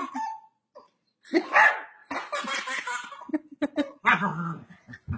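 A dog barking, a series of short barks.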